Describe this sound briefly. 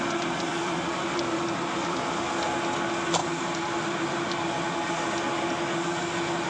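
A brick-making plant's pan mixer and belt conveyor running steadily, a constant mechanical hum with a churning rumble.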